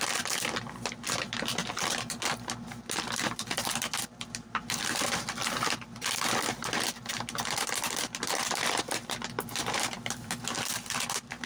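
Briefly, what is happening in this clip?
Metallized plastic corn-chip bag crinkling and crackling in bursts as hands handle it, open it and tip the chips into a ceramic bowl.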